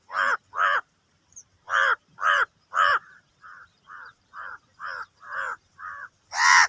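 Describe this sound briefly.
Crows cawing.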